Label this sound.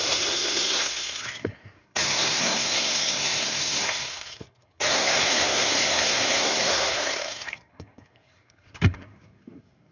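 electric ratchet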